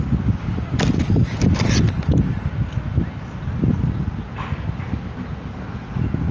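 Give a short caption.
Wind buffeting the microphone outdoors, a fluctuating low rumble.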